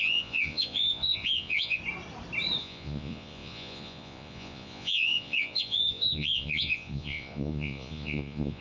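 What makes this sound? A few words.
magpie-robin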